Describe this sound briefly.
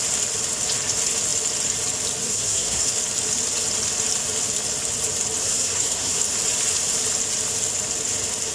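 Chopped onion and ginger sizzling steadily in oil in a nonstick wok while a silicone spatula stirs them.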